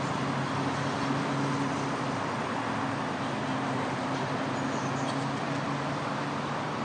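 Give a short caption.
Steady road traffic noise: a continuous hum of passing vehicles, with low engine tones that drift up and down.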